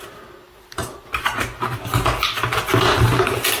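Packaging being handled: a hard plastic battery charger lifted out of a cardboard box, giving irregular small clicks, knocks and rustles that start about a second in and grow busier toward the end.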